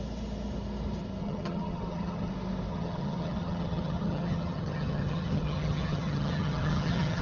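Diesel dump truck's engine running as the truck drives up a gravel quarry road, a steady engine note that grows gradually louder as it approaches.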